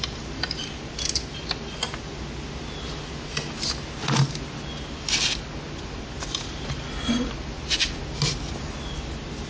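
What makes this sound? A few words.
utility knife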